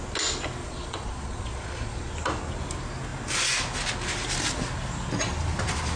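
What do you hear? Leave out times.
Light metal clicks and knocks as a seal and a cast axle bearing hub are handled and set on the bed of an arbor press.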